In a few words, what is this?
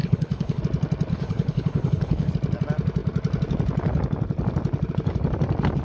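boat engine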